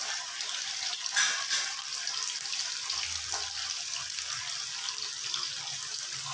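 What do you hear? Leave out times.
Cubes of tofu deep-frying in hot oil in a wok.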